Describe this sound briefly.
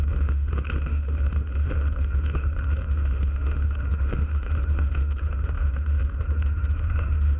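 Steady low wind rumble and rolling vibration picked up by an action camera's microphone on a mountain bike riding over a gravel track.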